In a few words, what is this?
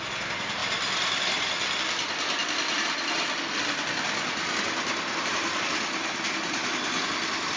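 small engine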